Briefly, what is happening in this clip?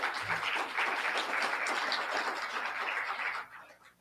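Audience applauding for a graduate.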